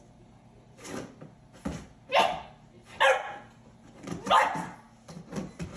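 Boxer puppy barking three times in quick succession in the middle, with quieter knocks and scuffs around the barks.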